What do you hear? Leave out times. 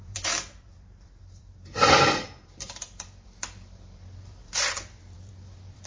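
Green painter's tape being pulled off the roll and pressed around a wheel rim: short rasping rips of tape and scattered clicks.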